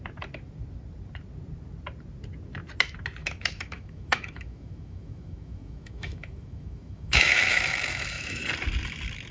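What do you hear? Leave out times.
Handling of small diecast model cars and their packaging: scattered light clicks and taps.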